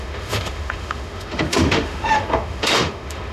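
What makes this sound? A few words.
tractor hitch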